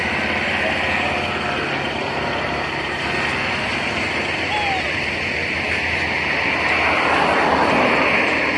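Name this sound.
vehicle engine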